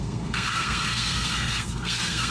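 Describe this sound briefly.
Garden hose spraying water over a soapy dog, rinsing off the lather.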